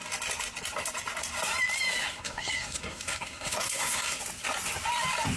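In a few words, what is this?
kitten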